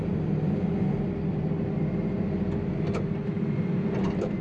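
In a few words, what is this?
tractor engine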